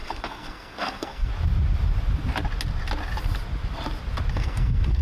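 Wind buffeting the microphone with a low, uneven rumble that grows loud about a second in. Over it come sharp clicks and crackles from a vinyl siding outside corner piece being handled and split down its length.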